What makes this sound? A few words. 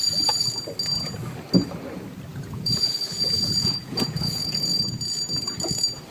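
fishing reel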